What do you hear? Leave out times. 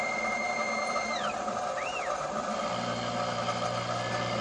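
Dyna Myte 2800 CNC milling machine on its first cuts, an end mill running an adaptive roughing pass in a metal block: steady spindle and cutting noise, with the axis motors whining up in pitch, holding and dropping again as the table moves.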